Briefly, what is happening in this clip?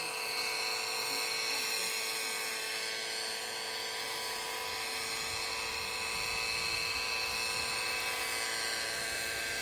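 Knight 50 3D radio-controlled model helicopter flying: a steady, high whine from its motor and rotors, made of several pitches at once, drifting slightly up and down in pitch as it manoeuvres.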